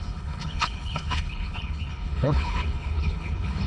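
A few sharp clicks of plastic and metal steering-wheel parts being handled, about a second in, over a steady low rumble, with birds chirping faintly in the background.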